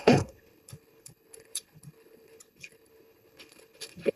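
A sharp knock about a quarter second in, then scattered faint, irregular ticks and clicks, most likely handling noise from the recording phone being moved and set in place, over a faint steady hum.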